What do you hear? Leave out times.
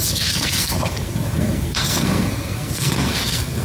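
Sheets of paper being handled and slid across a desk.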